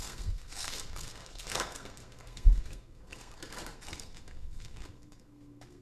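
Foil wrapper of a Topps Chrome Allen & Ginter baseball card pack crinkling and tearing as it is ripped open by hand, with a single thump about two and a half seconds in. The crinkling dies away near the end as the cards come out.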